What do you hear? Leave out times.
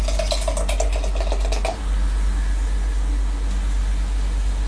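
A few sharp clinks of tableware, plates and utensils being handled, over a steady loud low hum.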